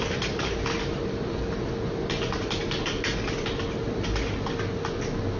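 Typing on a computer keyboard: short, irregular runs of key clicks over a faint steady hum.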